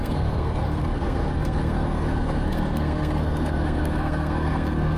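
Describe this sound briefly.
ATV engine running through a Barker's Performance aftermarket exhaust while cruising at a steady pace.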